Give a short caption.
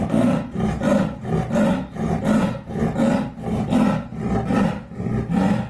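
Amur leopard giving its sawing roar.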